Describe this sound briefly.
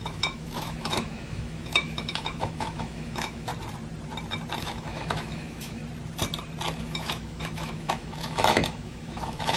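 Dry toasted bread crust strips being laid into a ceramic bowl: faint, scattered crisp taps and light scrapes.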